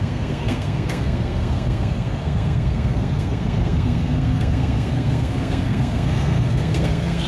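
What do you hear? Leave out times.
Steady rumble of street and traffic noise with a few faint clicks.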